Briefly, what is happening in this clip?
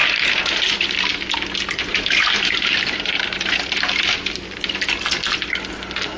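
A hand swishing cooked shrimp and ice cubes around in a sink of ice water: irregular sloshing and splashing with small clicks.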